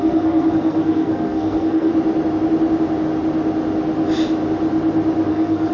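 Steady background hum with a constant mid-pitched tone and a slight regular pulsing, and one short click about four seconds in.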